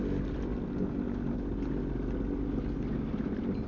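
Sea-Doo jet ski engine running steadily.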